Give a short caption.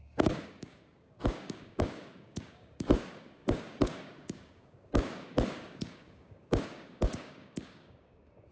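Aerial consumer fireworks going off in rapid succession.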